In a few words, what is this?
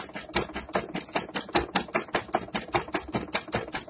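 embroidery machine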